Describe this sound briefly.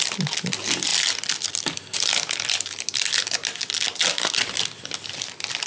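Foil trading-card pack wrappers being torn open and crinkled by hand, two packs at once, in an irregular run of crackles and short rips.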